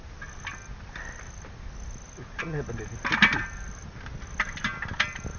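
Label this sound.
insect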